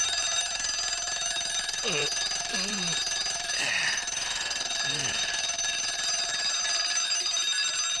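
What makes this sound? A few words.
alarm clock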